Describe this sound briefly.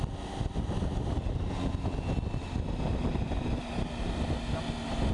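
Triumph three-cylinder motorcycle engine running steadily while cruising along a road, with a dense low rumble.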